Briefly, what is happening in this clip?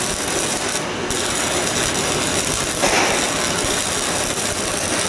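Shielded metal arc (stick) welding arc crackling steadily as a bead is laid.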